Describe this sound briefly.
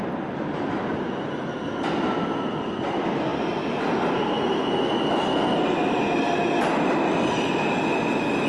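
Alstom R160 subway train pulling into an underground station and slowing, a loud steady rumble of wheels on rails.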